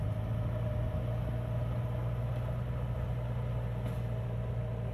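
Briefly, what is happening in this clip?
JCB 3DX backhoe loader's diesel engine running at working revs as it pushes soil with its front bucket.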